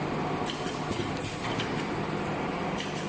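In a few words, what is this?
packaging machine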